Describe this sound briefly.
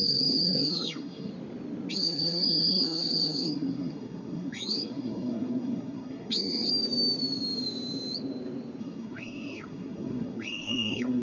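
Sheepdog handler's whistle commands to a working Border Collie: a run of clear high whistle notes, three long held ones that dip at their ends, short quick upward-sweeping ones, and two shorter lower notes.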